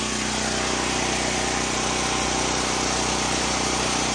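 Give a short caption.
DuroMax XP12000EH generator's single-cylinder engine running steadily on natural gas through a tri-fuel conversion.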